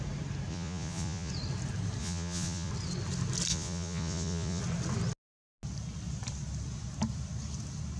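Steady low outdoor background rumble with a few faint sharp clicks. The sound cuts out completely for about half a second a little past halfway.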